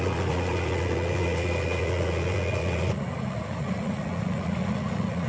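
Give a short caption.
John Deere 8800i forage harvester running steadily while chopping corn: a steady deep engine hum under a high whine and a haze of chopping noise.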